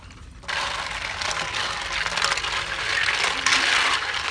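Snail shells clicking and clattering against each other and against a steel bowl as a hand rubs and stirs them in water to wash them, with the water splashing. The sound starts about a second in and grows louder toward the end.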